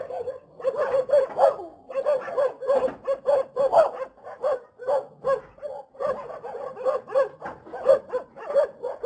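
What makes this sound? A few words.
dog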